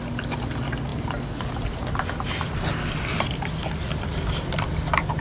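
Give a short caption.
A beagle eating dry kibble from a stainless steel bowl: irregular crunches and clicks of the food.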